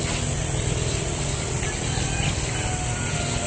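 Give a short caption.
Steady, high-pitched insect chorus, with scattered short bird chirps and whistles over it.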